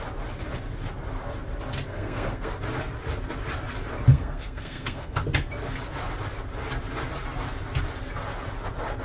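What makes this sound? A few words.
scrubbing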